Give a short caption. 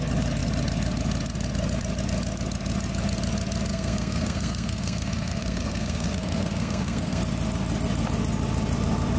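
The 1956 Ford F100 pickup's engine idling steadily, a low, even rumble.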